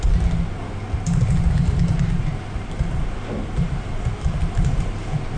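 Computer keyboard typing: light, scattered keystrokes, quiet.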